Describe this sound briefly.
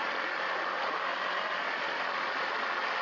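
ATV engine running steadily under a constant rushing noise.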